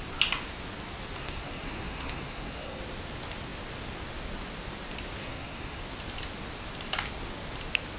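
Computer mouse clicking: faint, sharp single clicks about once a second, a few coming in quick pairs.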